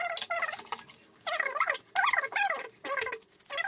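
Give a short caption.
Tap water running into a basin of soapy water in two long spells. Between and after them come short squeaky rubbing sounds as wet gas-stove burner parts are scrubbed and rinsed by hand.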